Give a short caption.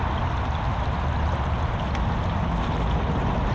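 Fast-flowing brook, running high after a storm, steadily rushing and gurgling over and around a concrete slab. There is a low rumble underneath.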